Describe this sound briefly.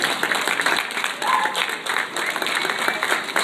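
Ringside crowd applauding, many hands clapping quickly and steadily.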